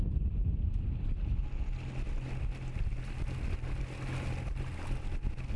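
Hurricane Sundeck deck boat under way on its Yamaha 115 four-stroke outboard, with wind buffeting the microphone and water rushing past the hull. A steady low engine hum comes through about one and a half seconds in.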